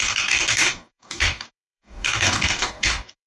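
Typing on a computer keyboard: quick runs of key clicks in three short bursts, with silent pauses between them.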